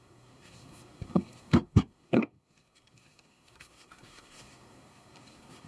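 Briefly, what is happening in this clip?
A dozen or so sharp taps and clicks, singly and in quick pairs and threes, from a steel scribing tool worked over chrome-tanned leather on a stone worktop, with faint scratching between them.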